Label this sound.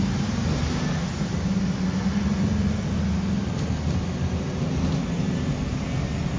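bus engine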